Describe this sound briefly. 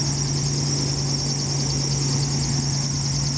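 Steady, high-pitched squeal of a slipping drive belt, heard over a low, even running hum from the motorhome's machinery while the air horn compressor fills its tank.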